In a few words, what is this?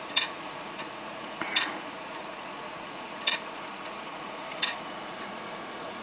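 hard drive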